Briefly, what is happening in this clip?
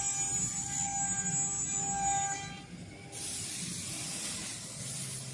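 Double-spindle CNC router running: the two spindles whine at a high steady pitch while the bits cut into a wooden board, with a hissing cutting noise that swells and fades as the head moves.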